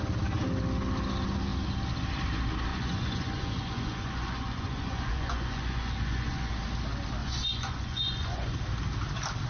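Roadside vehicle noise: a motorbike engine puttering close by at the start, then a steady low rumble of truck and traffic engines, with two short high toots about seven and a half seconds in and a sudden thump near the end.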